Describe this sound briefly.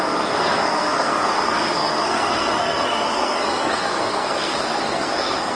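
Crickets chirping steadily in an even, high-pitched pulse, with scattered short bird chirps.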